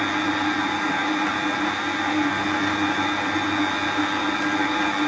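Electric stand mixer running at a steady low speed (setting 2), its motor humming evenly as the whisk beats eggs and sugar in a stainless steel bowl at the start of whipping.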